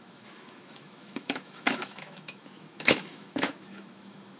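Small scissors snipping off the excess of a stiff metallic wired ribbon, with crinkling as the ribbon is handled: about six sharp clicks over a few seconds, the loudest about three seconds in.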